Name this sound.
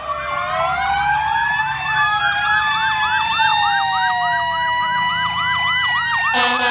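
siren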